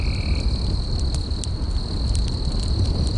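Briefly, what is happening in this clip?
Campfire logs burning, crackling with scattered sharp pops over a low steady rumble.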